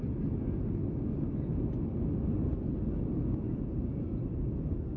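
Airliner rolling along the runway after touchdown, heard from inside the cabin: a loud, steady low rumble of the engines and the wheels on the runway.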